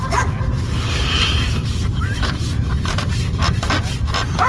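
Gloved hands turning a spin-on oil filter onto its threaded mount and wiping it with a shop towel: short scraping and rubbing strokes with a few light clicks, over a steady low background rumble.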